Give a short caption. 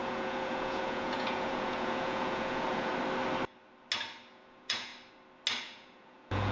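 Metal fabrication work on a steel tube frame: three sharp metal strikes that ring a little.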